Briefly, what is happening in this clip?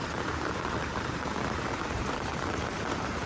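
Heavy rain falling steadily onto a flooded street: an even hiss with a dense patter of separate drops.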